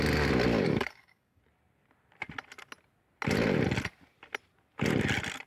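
A Husqvarna chainsaw's cold two-stroke engine fires on a pull of the recoil starter, runs for about a second with its pitch falling, and dies. Two more pulls a second and a half apart turn it over without it catching: with the choke pushed in, the cold engine is hard to start.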